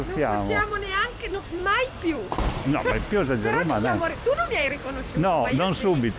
Ascolto il tuo cuore, città. I listen to your heart, city. Several chapters **SCROLL DOWN FOR ALL RECORDINGS** - “Outdoor market on Thursday in the square at the time of covid19” Soundwalk
“Outdoor market on Thursday in the square at the time of covid19” Soundwalk
Chapter CIV of Ascolto il tuo cuore, città. I listen to your heart, city.
Thursday, June 11th 2020. Walking in the outdoor market at Piazza Madama Cristina, district of San Salvario, Turin ninety-thre days after (but day thirty-nine of Phase II and day twenty-six of Phase IIB and day twaenty of Phase IIC) of emergency disposition due to the epidemic of COVID19.
Start at 11:24 a.m., end at h. 11:52 a.m. duration of recording 18’25”, full duration 28’15” *
As binaural recording is suggested headphones listening.
The entire path is associated with a synchronized GPS track recorded in the (kml, gpx, kmz) files downloadable here:
This soundwalk follows in similar steps to similar walk, on Thursday too, April 23rd Chapter LIV of this series of recordings. I did the same route with a de-synchronization between the published audio and the time of the geotrack because:
Piemonte, Italia, 11 June